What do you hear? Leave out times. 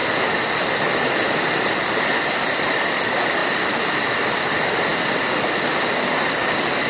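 A steady insect chorus, a continuous high chirring with a fast even pulse, over a steady hiss.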